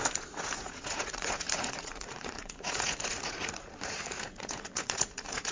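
Clear plastic bag crinkling and rustling as a cable is pushed back into it and the bag is folded over: an irregular run of crackles.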